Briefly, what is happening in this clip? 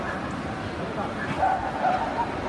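A dog yelping and whining in three short runs of a few yelps each, over the steady chatter of a crowded hall.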